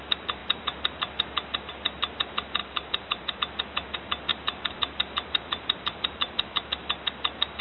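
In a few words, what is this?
clicks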